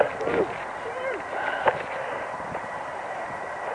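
Rugby players and touchline spectators shouting at a distance across an open pitch: scattered short calls, most of them in the first half-second and again near the two-second mark, over a steady outdoor hiss.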